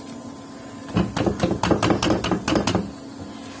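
Plastic spatulas tapping and scraping against a nonstick frying pan while an egg omelette is lifted and folded over the bread. The clicks form a quick, uneven run starting about a second in and lasting about two seconds.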